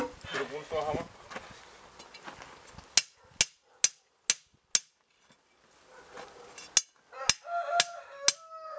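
A hammer strikes a long steel chisel bar driven into a clay bloomery furnace to break out the bloom. The blows are sharp, about two a second, in two runs of five and six with a short pause between.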